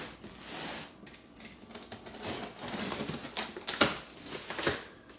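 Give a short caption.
Packing tape on a cardboard box being slit and pulled with a knife.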